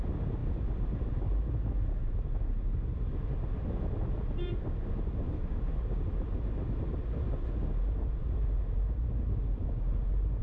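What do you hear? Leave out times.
Steady low rumble of an SUV driving slowly, heard from inside the cabin: engine and tyre noise.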